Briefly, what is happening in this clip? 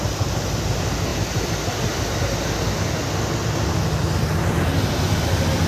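Steady rush of wind and sea water on a fishing boat.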